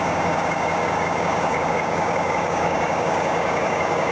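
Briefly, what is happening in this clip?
DB class 225 diesel-hydraulic locomotive's diesel engine idling steadily, heard up close beside its engine-room grilles.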